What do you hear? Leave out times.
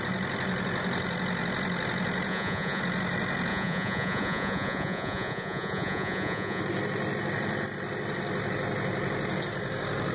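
Farm tractor engine and its bush hog (rotary cutter) running steadily while mowing tall dry grass, heard from the tractor seat close to the exhaust stack.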